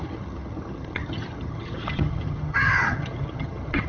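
A single harsh bird call, likely a crow's caw, about two and a half seconds in. Before it come two light clicks about a second apart, from handling on the workbench.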